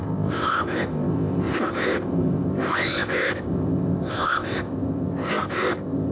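A man gasping for breath again and again, about nine short ragged gasps at uneven intervals, in the sweating terror of someone about to be stunned.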